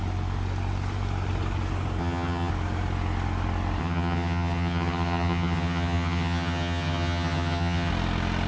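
Tractor diesel engine running at a steady, unchanging speed, loud and close.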